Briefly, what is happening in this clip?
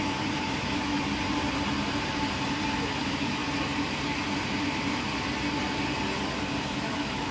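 Sawmill band saw headrig running steadily: a continuous even machine drone with a steady hum and a hiss reaching high.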